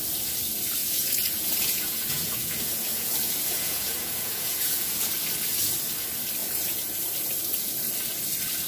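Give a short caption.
Water from a garden hose spraying steadily onto a car's windshield, roof and hood, rinsing off a coating of volcanic ash.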